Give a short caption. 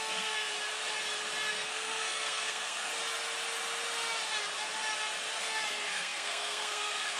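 Corded die grinder with a flame-shaped carving burr running steadily and grinding into wood, a high motor whine over a rough rasping noise.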